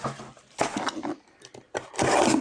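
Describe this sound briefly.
Packaging being opened by hand: plastic wrap, a cardboard box and a foil pack torn and crinkled in irregular rustling bursts.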